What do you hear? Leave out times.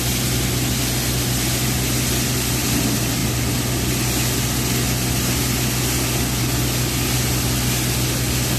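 Multi-crop thresher driven by a 35 hp tractor, running steadily while threshing: a constant low hum under a loud, even rushing noise, with cleaned grain pouring from its outlet chute.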